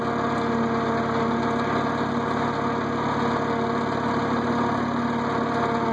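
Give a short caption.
International Cub tractor's four-cylinder engine running steadily at a constant pace while pulling cultivators through the soil.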